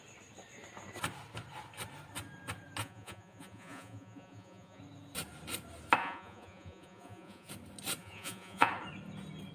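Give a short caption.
Kitchen knife chopping carrots and garlic on a plastic cutting board: single sharp chops at irregular intervals.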